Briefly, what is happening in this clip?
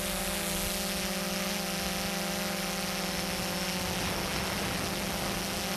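Quadcopter drone's electric motors and propellers humming steadily with a clear pitch in flight.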